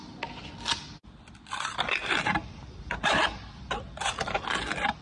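Steel hand scraper scraping rust and caked grime off the geared steel ring of an excavator swing bearing, in a string of short, rough strokes with a few longer ones in the middle.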